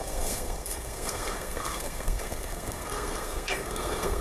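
Rice simmering in a steaming cast-iron kazan, with a slotted metal skimmer spreading and stirring the wet grains; a sharp clink of the skimmer about three and a half seconds in.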